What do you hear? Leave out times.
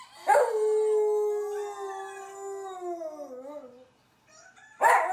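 Dog howling in long drawn-out calls.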